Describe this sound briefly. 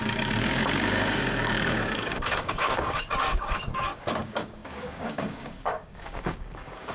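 Pine tongue-and-groove boards knocking and clattering as they are lifted off a truck bed and laid on a stack.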